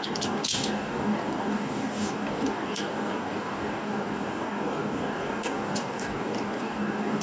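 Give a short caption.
Small, sharp clicks and taps of fingers and fingernails handling a plastic Mini 4WD car body while pressing on a sticker. They come in a quick cluster.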